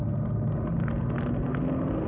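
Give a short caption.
1989 Jeep Cherokee's 4.0-litre inline-six running, heard from inside the cab.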